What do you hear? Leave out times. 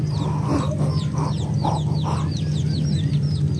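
Chickens clucking nearby over a steady low hum, with a fast run of high, short chirps from a small bird in the first part. Later, slices of eggplant frying in oil in a pan over a wood fire sizzle as they are turned with a metal utensil, with a few sharp clicks.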